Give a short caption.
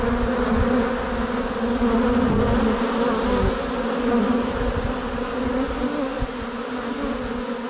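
Honeybees flying in large numbers around the entrances of a row of hives.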